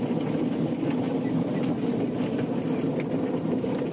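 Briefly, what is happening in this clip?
Drum-type chicken plucker running steadily: its motor drives the spinning tub, churning scalded broiler chickens against the rubber plucking fingers, with water splashing as it is poured in. A loud, even hum with no let-up.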